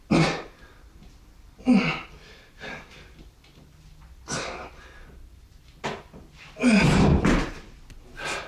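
A man's short, forceful exhales and grunts, one every second or two, as he pushes through decline push-ups to failure. About seven seconds in comes the loudest exhale together with a heavy thud as the set ends and his feet come down off the chair.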